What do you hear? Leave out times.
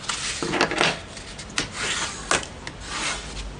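Heavy 300 GSM cardstock being folded in half along a scored line and creased flat with a plastic bone folder: stiff paper rustling and rubbing, with several sharp taps and clicks against a plastic scoring board.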